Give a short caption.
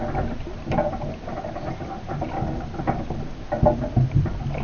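Underwater ambience picked up by a camera sitting on the seabed: irregular clicking and crackling over a steady low hum.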